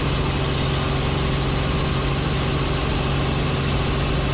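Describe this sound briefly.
Helicopter running steadily: a loud, constant engine and rotor drone with a steady low hum.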